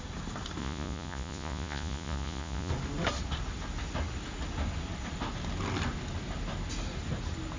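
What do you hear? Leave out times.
Airport moving walkway running.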